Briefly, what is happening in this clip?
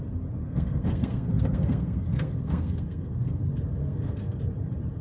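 Road noise heard inside a moving car: a steady low rumble of engine and tyres.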